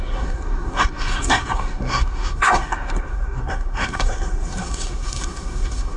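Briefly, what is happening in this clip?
French bulldog vocalising.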